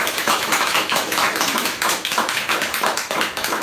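A small group of people applauding, a steady run of many hand claps close together.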